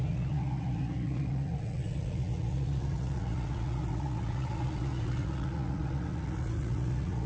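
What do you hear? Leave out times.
Engine of a 270 hp tracked rice combine harvester built by P. Charoen Phatthana, running steadily under load as it crawls and harvests through deep mud, with a thin high whine above the engine that wavers slightly in pitch.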